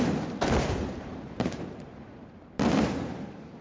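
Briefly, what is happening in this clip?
Daytime fireworks display.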